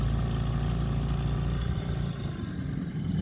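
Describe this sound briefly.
Veterok-8 two-stroke outboard motor, fitted with a Stihl MS 660 chainsaw carburettor, running at idle.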